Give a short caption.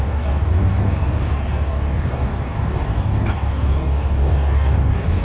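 Phone-microphone rumble and handling noise with scattered clicks.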